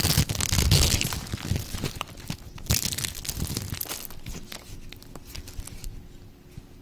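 Crunchy dry soap crumbling as hands break a grid-scored bar into small cubes, a dense crackling that is loudest in the first second or so. A sharp snap comes about three seconds in, followed by softer crunches.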